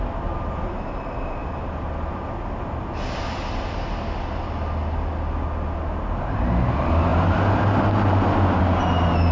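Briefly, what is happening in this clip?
Class 144 Pacer diesel multiple unit's underfloor diesel engines idling in a steady low drone.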